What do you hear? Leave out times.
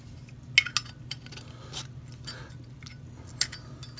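Scattered sharp metallic clicks and taps from a butane insert being pushed into a Zippo lighter's metal case and the hinged lid being worked open and shut.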